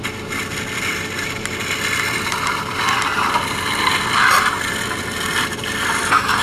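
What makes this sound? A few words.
toy boat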